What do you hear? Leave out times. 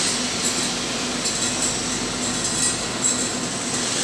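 Steel coil slitting line running: a steady mechanical din with a low hum and a few light metallic clinks.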